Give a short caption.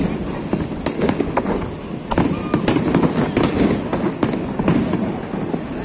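Aerial fireworks shells bursting in rapid, irregular succession.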